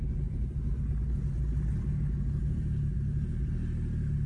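Turbocharged car engine running at a steady, low pace while the car drives along, heard from inside the cabin as a low drone with road rumble. The car is untuned.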